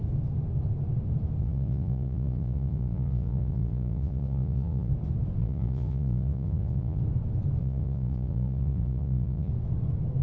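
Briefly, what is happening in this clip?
JR Kyushu 817 series electric multiple unit running at a steady speed: a loud, even rumble of wheels and running gear on the rails, with a few faint clicks.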